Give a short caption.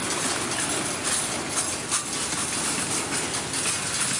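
Freight train cars rolling past, wheels rumbling and clicking over the rail joints.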